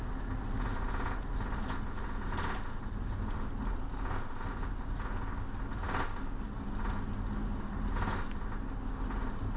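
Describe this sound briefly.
Bus heard from inside the cabin while driving: a steady low engine and road rumble with a faint hum, and scattered small knocks and rattles.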